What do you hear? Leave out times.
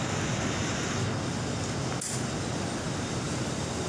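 Steady noise of a submerged arc furnace with flames burning through its charge during a shutdown.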